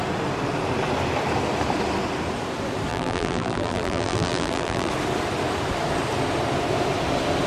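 Trolley-replica tour bus idling close by: its engine runs with a steady, even noise, and a faint steady hum comes in near the end.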